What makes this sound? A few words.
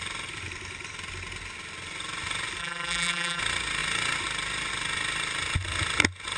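kart engine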